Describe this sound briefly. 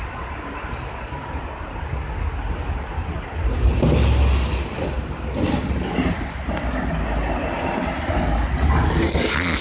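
Pickup truck with a front snow plow blade working through snow: a steady low engine rumble.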